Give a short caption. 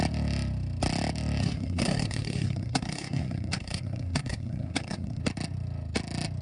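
Royal Enfield Bullet Standard 350 single-cylinder engine being revved in blips.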